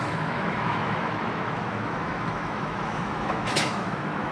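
Steady rushing background noise with no pitch, with a short hiss about three and a half seconds in.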